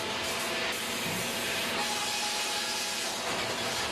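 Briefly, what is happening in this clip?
Grey Series 2000 reversing belt sawbench running, its saw cutting a log fed along the bench: a loud, steady hiss of sawing and machinery.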